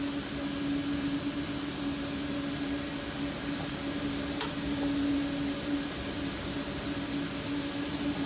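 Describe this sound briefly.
Steady machine hum of a running Gildemeister CTV250 Linear CNC lathe.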